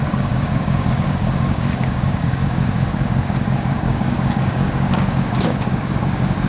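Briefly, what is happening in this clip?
Inline-four sport motorcycle engine idling steadily, with a few faint clicks over it.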